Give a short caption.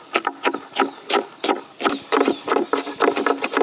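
Kitchen knife rapidly chopping green chillies on a wooden board.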